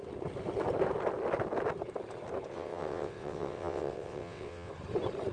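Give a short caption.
Diesel engines of a crawler excavator, a crawler bulldozer and dump trucks running together as one rumbling mix, with wind noise on the microphone.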